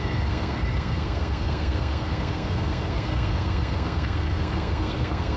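Steady low outdoor rumble with a faint steady hum, and a few faint short bird chirps about four and a half seconds in.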